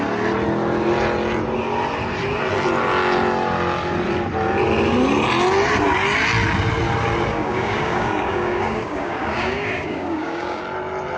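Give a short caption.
Car engine revving up and down again and again over steady tire squeal and skidding: a car doing burnouts or donuts.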